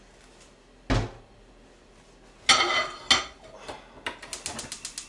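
Gas stove burner's spark igniter clicking rapidly, about eight clicks a second for roughly two seconds, as the knob is turned to light the burner. Before it come a dull thump and two sharp metal knocks from the frying pan and oil bottle being handled.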